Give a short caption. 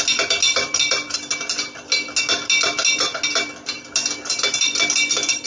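A metal spoon stirring juice in a glass jug to dissolve the sugar, clinking rapidly and steadily against the glass.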